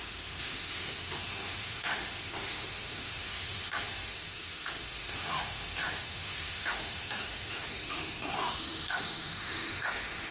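Sliced onions sautéing in oil in a metal kadai with a steady sizzle, stirred with a steel ladle that clinks and scrapes against the pan about a dozen times at irregular intervals. The sizzle grows a little louder near the end.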